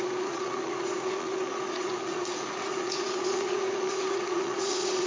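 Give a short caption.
A person chewing a mouthful of sautéed sweet potato leaves, with a few soft mouth smacks and clicks, over a steady hum.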